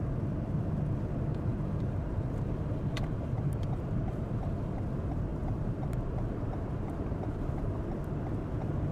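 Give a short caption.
Steady, loud low rumble of heavy vehicle engine and road noise behind a snowplow truck clearing a snowy highway.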